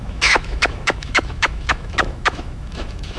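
A horse's hooves stepping on dirt arena footing: a string of irregular knocks and clicks, the loudest about half a second in.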